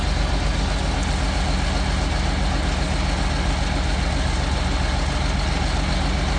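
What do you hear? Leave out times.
Heavy diesel engine of road-building machinery running steadily and loud.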